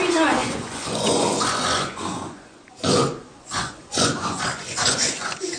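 Children's voices making loud grunting vocal noises in several short bursts, not clear words, with the sound cutting off abruptly near the end.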